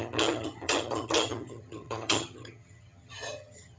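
Hand-held spark gas lighter clicked repeatedly at a gas stove burner, a quick run of sharp clicks about two or three a second, to light the burner. The clicks stop about two and a half seconds in, followed by a faint metallic ring of the steel pan being lifted.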